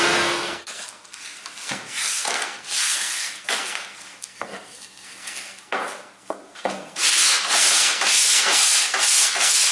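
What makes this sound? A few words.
sander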